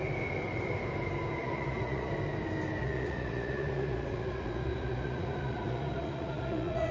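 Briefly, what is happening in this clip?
Inside a Singapore Circle Line C830 (Alstom Metropolis) metro car at speed: steady running noise with a high electric traction-motor whine.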